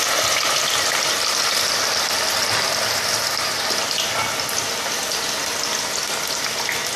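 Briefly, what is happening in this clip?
Potato strips deep-frying in hot oil in a kadai.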